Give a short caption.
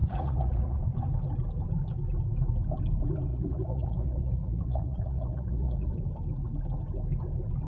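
Water sound from the soundtrack of underwater footage.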